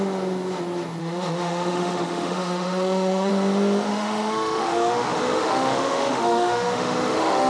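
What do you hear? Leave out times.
A touring race car's engine revving hard through the gears.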